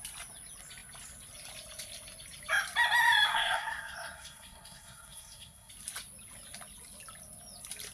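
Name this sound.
rooster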